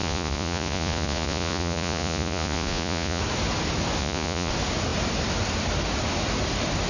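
Steady, even hiss of falling water, such as rain on foliage and a wet wooden walkway.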